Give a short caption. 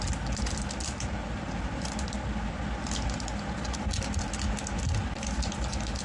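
Plastic candy wrappers crinkling and crackling in bursts as hands handle and unwrap small wrapped candies, over a steady low background hum.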